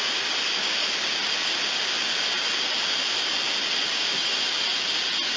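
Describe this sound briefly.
Freight locomotive running at speed, heard from its cab, with steady wheel and engine noise.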